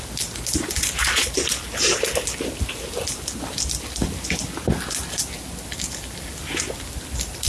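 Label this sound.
campfire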